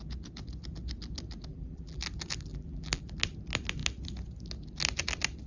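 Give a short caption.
Siberian chipmunk gnawing and crunching a dried sweet potato chip.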